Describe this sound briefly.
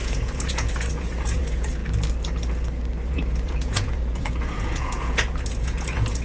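Typing on a computer keyboard.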